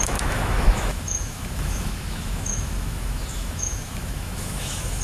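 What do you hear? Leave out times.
Tropical forest ambience.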